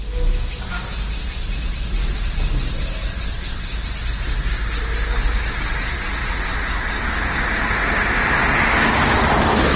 Baolin Rd., Linkou Dist., New Taipei City - Cicadas sound
Inside the temple, Bird calls, Cicadas cry, Traffic Sound
Sony PCM D50+soundmam okm